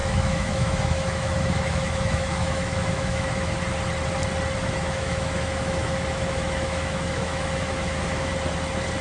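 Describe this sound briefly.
Heavy construction machinery's diesel engine running steadily under load.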